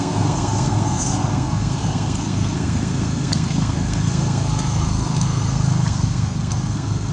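Steady low background rumble, with a few sharp clicks near the end.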